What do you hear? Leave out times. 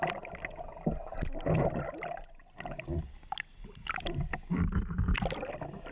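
Lake water churning and rushing around a GoPro mounted on the front of a wakeboard as the board goes under.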